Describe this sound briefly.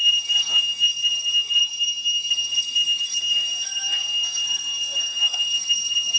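A continuous, steady high-pitched whine holding one pitch with a fainter higher overtone, over a soft hiss, with a few faint small clicks scattered through it.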